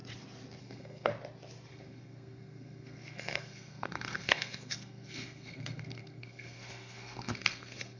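Pages of a book being turned one after another: several papery rustles and swishes, each with a sharp flick or click of the sheet, the loudest in the middle and again near the end.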